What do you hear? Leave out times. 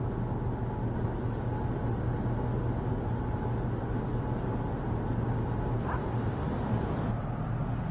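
Steady low hum of a running motor vehicle engine with even road noise.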